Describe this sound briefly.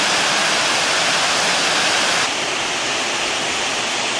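Awamata Falls, a waterfall cascading down a sloping rock face into a pool, rushing steadily.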